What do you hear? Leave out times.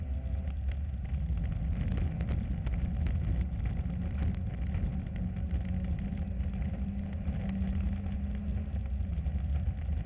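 Four-cylinder dirt-track race car engine heard from inside the car, running hard at racing speed.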